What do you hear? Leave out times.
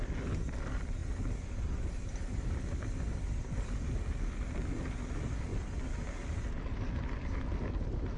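Wind rushing over a chest-mounted action camera's microphone as a 2017 Kona Honzo hardtail mountain bike rolls along a dirt singletrack, with steady tyre noise and many small rattles and clicks from the bike.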